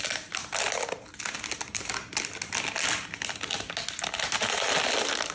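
Plastic candy packets crinkling as hands handle them: a clear bag of jelly lollipops, then a Cadbury Shots packet, in irregular bursts.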